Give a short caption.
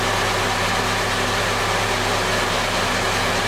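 Car engine idling steadily, heard from inside the car as an even low hum under a hiss, with no change in speed.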